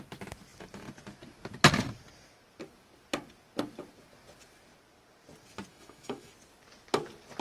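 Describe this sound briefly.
Screwdriver driving sheet-metal screws into a water heater's metal access plate: scattered small clicks and scrapes of tool on metal.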